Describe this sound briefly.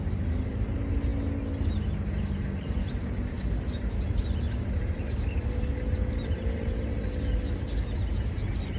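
A distant engine droning steadily, its pitch stepping up and down a few times, over a low outdoor rumble, with faint insect chirping.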